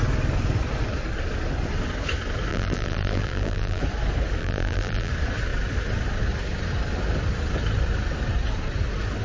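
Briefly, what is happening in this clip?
Street traffic: a steady rumble of passing cars and motorbikes.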